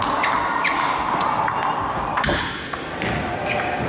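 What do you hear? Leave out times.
Table tennis ball being struck by paddles and bouncing on the table during a rally.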